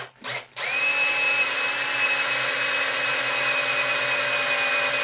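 Cordless drill boring a large hole partway into an MDF board. After two short blips, the motor spins up about half a second in and then runs steadily with a high whine.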